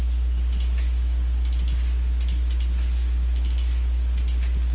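Computer mouse clicking as files are picked in a dialog: short sharp clicks every second or so, several in quick pairs. A steady low electrical hum runs under them.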